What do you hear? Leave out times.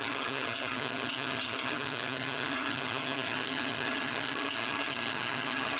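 Electric meat grinder running steadily with a constant motor hum, grinding yellow candies through its cutting plate into crumbs, with faint crunching ticks over the hum.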